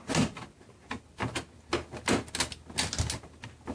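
Irregular light clicks and taps of a motherboard being nudged and seated against a metal PC case and its I/O backplate while it is brought into alignment. The sharpest tap comes about a third of a second in, and smaller clicks follow every half second or so.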